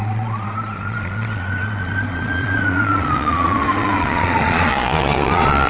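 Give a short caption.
Fire engine siren wailing.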